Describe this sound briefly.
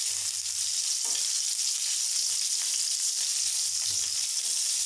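Peeled pointed gourds (potol) shallow-frying in mustard oil in a wok, a steady high sizzle, with now and then the scrape of a wooden spatula turning them.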